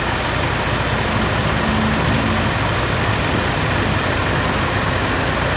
De moto pela cidade entre transito e obras | By motorcycle through the city between traffic and works
Sons do Caminho. De moto-taxi pela cidade. Motor, calor, sol. Trânsito, carros, motos, caminhão. Cidade, asfalto, freio.
Gravado em Belém, Pará, Amazônia, Brasil. Gravação parte do projeto Banco Sonoro Amazônico. Em mono com Zoom H6.
// projeto Banco Sonoro Amazônico
Ao utilizar o arquivo, fazer referência ao Banco Sonoro Amazônico.
Autor: José Viana
Ano: 2022
Way Sounds. By motorcycle taxi around the city. Engine, heat, sun. Traffic, cars, motorcycles, truck. City, asphalt, curb.
Recorded in Belém, Pará, Amazon, Brazil. Recording part of the Banco Sonoro Amazônico project. In stereo with Zoom H6.
// Amazon Sound Bank project
When using the file, make reference to Banco Sonoro Amazônico.
Year: 2022
carros, cidade, city, deslocamento, engine, landscape, maquina, moto, motor, motorcycle, paisagem, speed, transformacao, transformation, transit, transito, velocidade